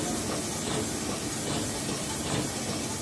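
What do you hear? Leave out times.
Seho 1030 wave soldering machine running.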